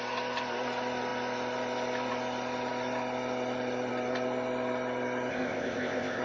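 Shanding SD25U mini excavator's Yanmar three-cylinder diesel engine running at a steady speed with its hydraulic pump humming as the boom, arm and bucket are worked. The hum is even throughout, with a few faint ticks.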